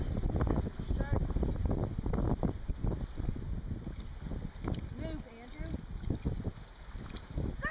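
Wind buffeting the microphone at the water's edge: a loud, uneven rumble that eases off in the second half, with faint voices underneath.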